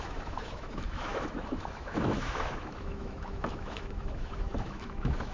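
Choppy sea water splashing and slapping against a fishing kayak's hull, with wind rumbling on the microphone; the loudest splash comes about two seconds in.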